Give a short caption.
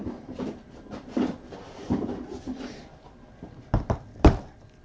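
Cardboard trading-card boxes handled on a table: about a dozen irregular knocks, taps and thuds.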